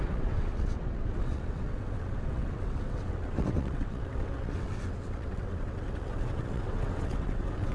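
Yamaha Ténéré 700 adventure motorcycle riding along a gravel desert track, its parallel-twin engine running steadily under a constant low rumble.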